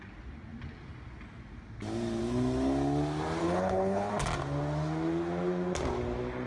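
Audi A3 45 TFSI's turbocharged four-cylinder accelerating hard through an aftermarket RES valve exhaust. From about one and a half seconds in, the engine note climbs, then drops sharply at two upshifts, each marked by a loud crack from the exhaust, before fading near the end.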